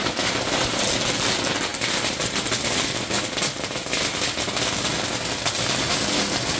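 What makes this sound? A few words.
firecrackers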